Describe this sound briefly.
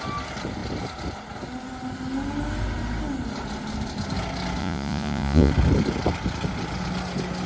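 Manitou MT 1740 SLT telehandler's diesel engine running as the machine manoeuvres, its pitch rising and falling with the throttle.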